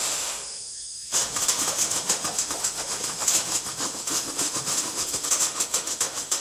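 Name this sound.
hammer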